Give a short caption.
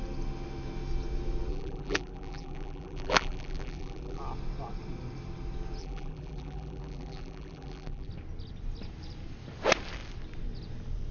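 Two golf shots, each a sharp click of an iron striking the ball off fairway turf.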